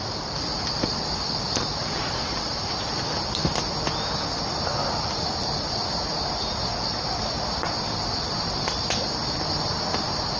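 A steady, high-pitched chorus of insects in the surrounding forest, continuous throughout. A few sharp clicks sound over it, the loudest about 7.5 seconds in and another about 9 seconds in.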